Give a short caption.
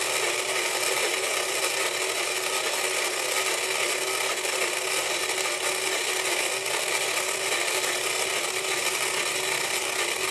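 Battery-powered mini whack-a-gator toy running, its small motor and plastic gears driving the gator heads up and down with a steady mechanical whir.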